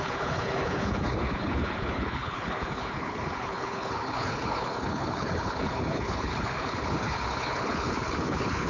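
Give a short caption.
Case 4490 four-wheel-drive tractor's turbocharged six-cylinder diesel idling steadily.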